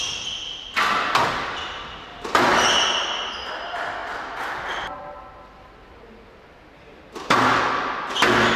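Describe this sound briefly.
Squash rally.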